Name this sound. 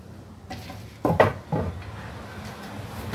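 wood knock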